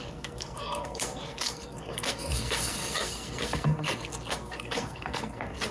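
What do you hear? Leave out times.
Close-up eating sounds of instant ramen with dumplings: chewing and small mouth clicks.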